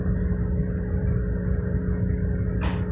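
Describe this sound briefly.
Aquarium filter running: a steady low hum with a faint wash of water.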